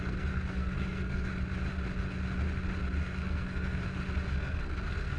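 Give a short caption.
De Tomaso Pantera's 351 Cleveland V8 running at a steady freeway cruise, its drone holding one pitch, mixed with heavy wind and tyre noise on a camera mounted outside the car.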